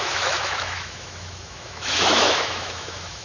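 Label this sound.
sea waves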